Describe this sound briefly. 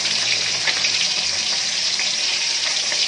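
Fish frying in shallow oil in an aluminium wok: a steady sizzle with scattered crackles and pops.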